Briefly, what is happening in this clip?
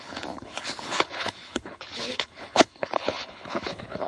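Close handling noise: irregular scraping and crackling with many sharp clicks and knocks.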